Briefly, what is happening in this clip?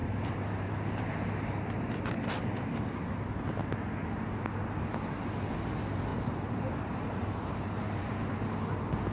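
Road traffic with a steady low engine hum and a few light clicks.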